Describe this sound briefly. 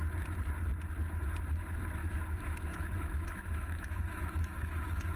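Steady, loud, deep rumble of wind and road vibration picked up by a GoPro Hero 2 mounted on a bicycle's seat post while the bike rolls along a paved road.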